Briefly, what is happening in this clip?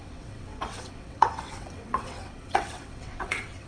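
Metal spoon stirring rice-flour batter in a stainless steel bowl: scattered clinks and taps of the spoon against the bowl.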